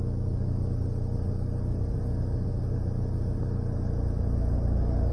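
Steady low rumble of an idling car heard from inside the cabin, with a faint, distant ACA Penetrator 15 siren tone held steady above it and swelling slightly toward the end.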